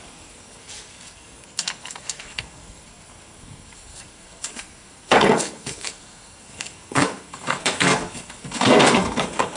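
Metal compression-tester fittings and hand tools clinking and clattering as they are handled and swapped. There are a few light clicks at first, then a series of louder, sharp metallic clatters from about halfway on.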